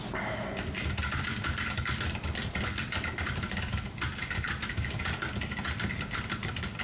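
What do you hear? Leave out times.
Steady typing on a RedScarf 68 mechanical keyboard with Cherry MX Blue switches fitted with Jailhouse J-clip spacers, which take away the switches' click and shorten their travel, leaving them as tactile switches.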